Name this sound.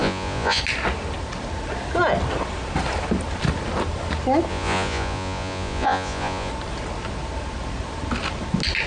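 voice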